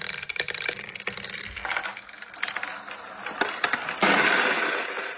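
Dozens of marbles rolling and clattering together down a wooden pegboard ramp: a dense, continuous rattle of many small clicks that grows louder a little past halfway.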